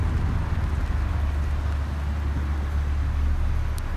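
Steady low drone inside the cabin of a JAC T50 CVT, its 1.6 DOHC 16V engine running as the car slows. The engine keeps running: the start-stop system does not cut in.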